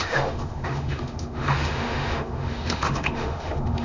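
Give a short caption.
Scattered light clicks and scrapes of a spork against a metal cooking pot during eating, over a faint steady hum.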